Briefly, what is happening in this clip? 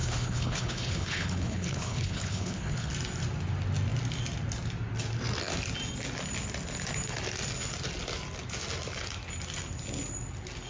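Irregular crinkling and crackling.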